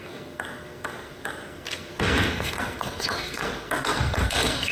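Table tennis rally: a few faint ticks, then from about two seconds in a sharp hit and a quick run of clicks as the ball strikes rackets and table, two to three a second.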